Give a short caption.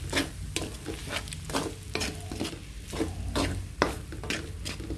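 Ham and egg fried rice sizzling in a metal pan while a metal spatula stirs raw eggs into the rice, with many quick clicks and scrapes of the spatula against the pan.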